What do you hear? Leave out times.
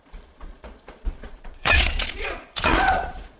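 A fight: a long hush.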